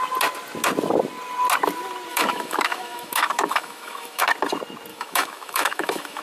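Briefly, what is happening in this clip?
Hand staple gun firing staples to fasten hardware cloth to a wooden frame.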